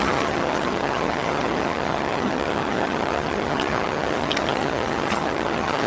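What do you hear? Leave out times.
Steady rush of flowing water in a rocky mountain trout creek, close to the microphone.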